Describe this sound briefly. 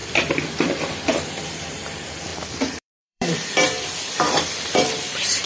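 Metal ladle stirring and scraping around a metal kadai of frying onions, vegetables and spice masala, with irregular clicks of the ladle on the pan over a steady sizzle. The just-added chili powder is being mixed into the frying masala.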